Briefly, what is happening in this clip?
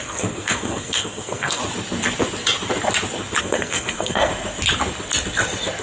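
A person eating by hand: chewing and mouth noises with many irregular sharp clicks, and fingers picking up the last morsels from a steel plate.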